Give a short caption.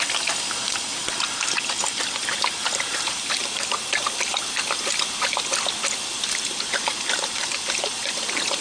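A Vizsla drinking from the running jet of a drinking fountain: water splashing into the metal basin with a steady hiss, broken by many quick, irregular lapping and slurping clicks throughout.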